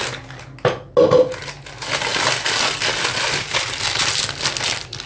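A plastic piping bag filled with cream crinkles and rustles as it is handled. There is a short, loud sound about a second in.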